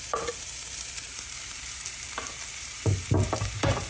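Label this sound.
frying pan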